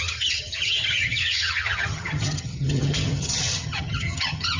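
A colony of budgerigars chattering and squawking, with many short, shrill calls overlapping irregularly over a steady low hum.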